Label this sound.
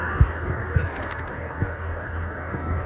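tractor engine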